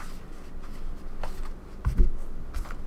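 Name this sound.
card pack wrapper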